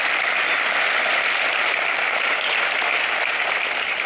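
Congregation applauding, a steady clatter of many hands that eases off slightly near the end.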